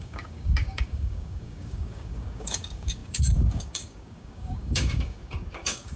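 Irregular sharp metal clicks and a few dull knocks, the loudest about three and a half seconds in, as a jack and wooden post are worked under the lathe bed to take load off the tailstock end.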